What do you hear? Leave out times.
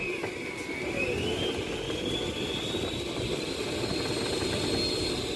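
Fishing boat's engine running under way, with water rushing past the hull.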